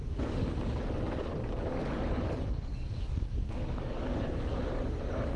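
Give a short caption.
Wind buffeting a chest-mounted action camera and the rumble and rattle of a Canyon Torque mountain bike riding fast down a dirt bike-park trail, with a few brief lulls.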